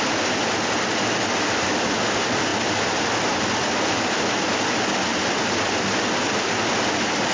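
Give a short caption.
Middle Falls waterfall rushing steadily: a loud, even, unchanging rush of falling water.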